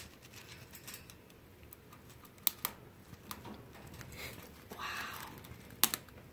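Southern flying squirrel gnawing at the plastic wrapping of a birdseed bell: faint, irregular small clicks and crackles, with a couple of sharper clicks.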